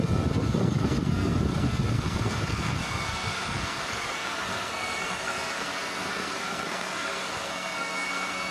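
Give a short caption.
90 mm electric ducted fan of an RC model jet running at steady speed, a loud rushing of air with a heavy rumble.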